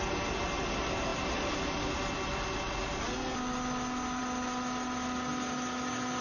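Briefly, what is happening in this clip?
Excavator engine and hydraulics running steadily while a hydraulic stump-planer attachment is lowered toward the stump.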